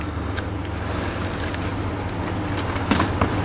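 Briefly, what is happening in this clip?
Shredded paper packing filler rustling and crackling as it is pulled out of a cardboard box by hand.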